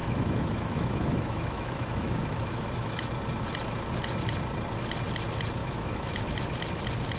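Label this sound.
diesel railcar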